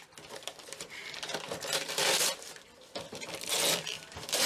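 Gift-wrapping paper being torn and crinkled by hand as a small present is unwrapped, in several short noisy bursts.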